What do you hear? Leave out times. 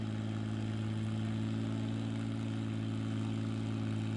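Farmall tractor engine running hard while pulling a weight-transfer sled.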